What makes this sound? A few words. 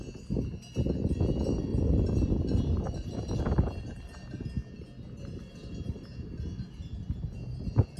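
cowbell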